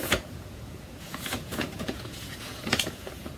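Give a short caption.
A sheet of paper rustling and crackling in the hands as a letter is folded, in several short rustles.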